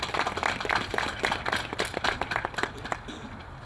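Audience applauding, a run of quick irregular claps that dies away near the end.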